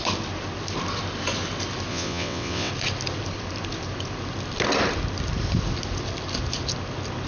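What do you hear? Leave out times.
A blade chopping down onto a cutting board while a chicken carcass is cut up.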